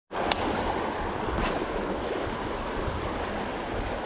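Steady rush of creek water spilling over a low rocky ledge and riffle, with a few light clicks on top.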